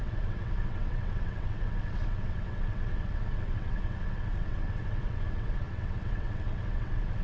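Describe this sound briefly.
Kenworth T800 semi truck's Caterpillar C15 diesel idling steadily, heard from inside the cab through the open window.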